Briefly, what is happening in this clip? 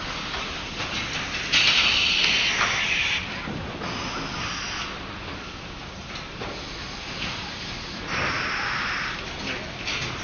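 Robotic packaging-line machinery running.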